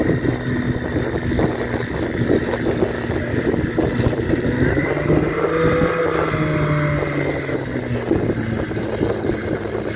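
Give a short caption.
Light aircraft's piston engine and propeller running steadily at high power.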